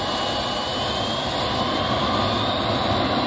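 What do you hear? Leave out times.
Boeing 757-300's twin jet engines running at low taxi thrust, a steady whine over a broad rush.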